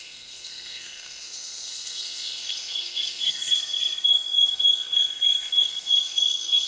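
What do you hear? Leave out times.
Dawn chorus of many songbirds, led by a common nightingale: varied phrases of fast rattling trills and whistles.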